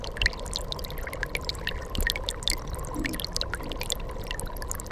Faigne - Réserve Naturelle du Grand Ventron, Cornimont, France